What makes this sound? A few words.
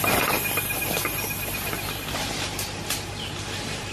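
footsteps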